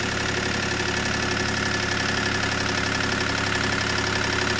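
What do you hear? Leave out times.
Goldoni 236 articulated compact tractor's engine running steadily.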